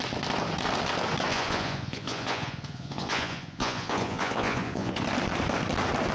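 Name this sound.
firecracker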